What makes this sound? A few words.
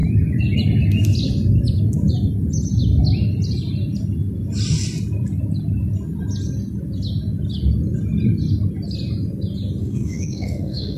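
birds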